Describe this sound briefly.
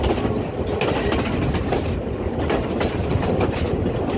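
A passenger train rolling along at speed, heard from on board: a steady rumble of wheels on track with irregular clacks as the wheels cross rail joints.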